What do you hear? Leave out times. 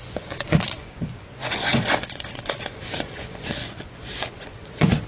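A trading card being slid into a rigid clear plastic toploader: intermittent rubbing and scraping of the card against the plastic, with small clicks from handling the holder.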